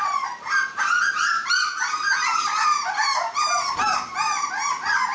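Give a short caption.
Young puppies whimpering and yipping.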